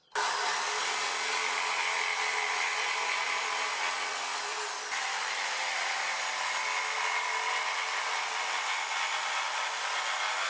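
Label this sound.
jigsaw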